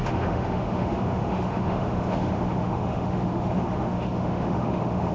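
Aquarium bio-wheel power filter running: a steady low hum with water trickling and bubbling into the tank.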